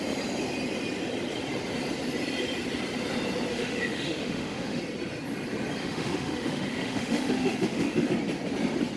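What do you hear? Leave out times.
Double-stack container well cars of a freight train rolling past close by: a steady rumble of wheels on rail with continuous clickety-clack.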